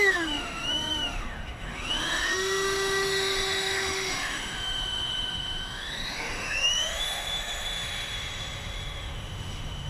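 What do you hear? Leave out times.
Electric ducted-fan motor of an RC jet whining.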